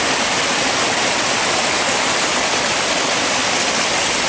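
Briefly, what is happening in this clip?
A rocky mountain stream rushing over and between mossy boulders.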